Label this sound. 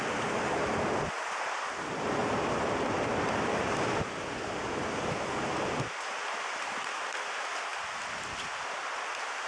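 wind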